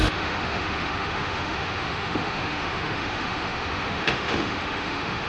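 Steady, even outdoor background rumble, with a faint click or two about four seconds in as a door is worked.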